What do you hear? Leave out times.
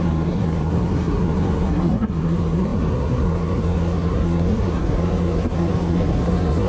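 Bass boat's outboard motor accelerating.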